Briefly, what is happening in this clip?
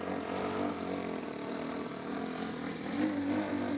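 Engine of a Wrong Way RC Slide 58 aerobatic model airplane running in flight. Its pitch rises and falls continuously as the throttle is worked through 3D manoeuvres.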